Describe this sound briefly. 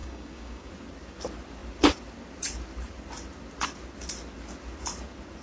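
Close-miked sounds of eating with the hands: scattered sharp clicks and smacks from chewing and from fingers picking at fried fish and rice.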